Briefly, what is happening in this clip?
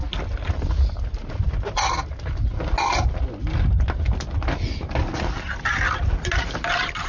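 A metal spoon stirring a thick yogurt-and-egg mixture in an aluminium pan, scraping and clinking against the pan's sides.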